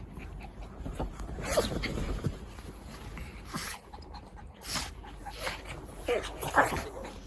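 A Shih Tzu and a Pug play-fighting at close range: irregular dog noises and panting, with a few short whiny squeaks, the loudest about six and a half seconds in, over the rustle of bedding.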